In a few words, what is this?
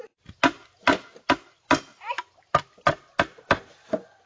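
wood strikes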